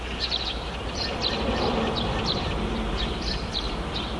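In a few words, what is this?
bird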